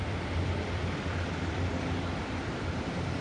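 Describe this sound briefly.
A Taiwan Railways diesel multiple unit express running slowly into a station.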